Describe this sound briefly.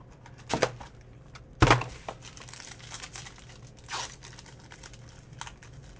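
A trading-card pack wrapper from a 2018-19 Panini Court Kings basketball box being torn open and crinkled by hand, with scattered sharp crackles and taps.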